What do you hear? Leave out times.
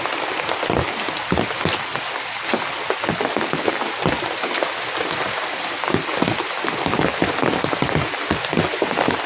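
Steady rain: a constant hiss with a dense, irregular patter of individual drops striking close by.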